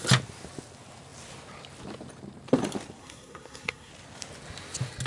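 Aluminium foil rustling and crinkling as it is wrapped around a wire, with two sharper handling sounds about half a second and two and a half seconds in, and more quick rustles near the end.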